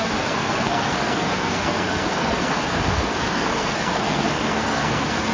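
Steady rush of a fast, shallow mountain river over rocks, with the faint hum of a 4x4's engine under it and a brief low thump about halfway through.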